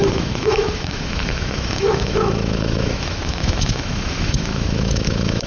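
Domestic cat purring steadily up close, with a few soft clicks and rustles and one sharp click near the end.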